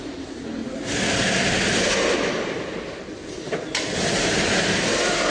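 Workshop background noise: two long hissing swells, each a second or two, over a low rumble, with a sharp click about four seconds in.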